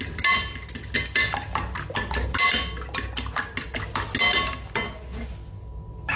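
A metal spoon whisking raw eggs in a glass bowl: rapid clinks of the spoon against the glass, several a second, stopping about five seconds in.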